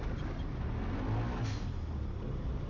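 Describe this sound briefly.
Side-by-side UTV engine racing, heard on board.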